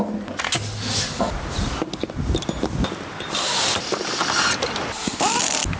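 Factory machine sounds in quick succession: clanks and clicks of metal valve parts being handled and pressed in machine tooling. Near the end, finished metal valves clatter into a plastic crate.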